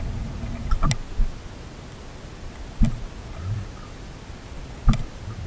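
Muffled underwater rumble with three sharp clicks, about two seconds apart.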